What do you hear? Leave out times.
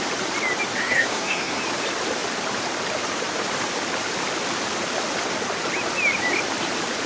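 A steady, even rush of flowing water, with a few faint short high chirps now and then.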